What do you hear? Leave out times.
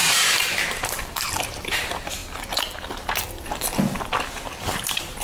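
Close-miked eating: wet chewing and smacking of boiled dumplings dipped in chili sauce.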